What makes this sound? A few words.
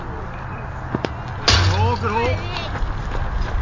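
impact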